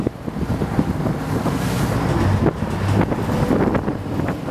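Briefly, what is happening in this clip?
Strong wind buffeting the microphone on a moving sportfishing boat, over the boat's engine rumble and the rush of waves along the hull.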